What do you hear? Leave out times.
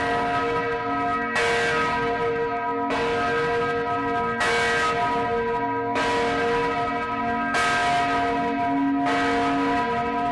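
Large swinging church bells of St. Catherine's, Gdańsk, among them the 2835 kg 'Katarzyna' bell tuned to B, tolling as a funeral farewell.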